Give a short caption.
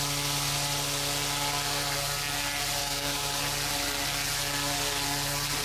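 Gas-engine pressure washer running while its 4,000 PSI zero-tip jet hisses against a wet deer hide.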